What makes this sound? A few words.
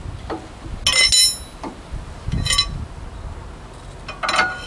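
ratchet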